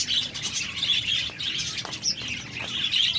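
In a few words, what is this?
birds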